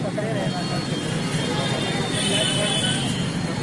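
Outdoor street ambience: steady traffic noise with indistinct voices talking in the background.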